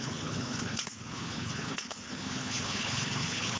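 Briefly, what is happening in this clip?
Pneumatic staple gun firing staples through a vinyl seat cover into the seat base.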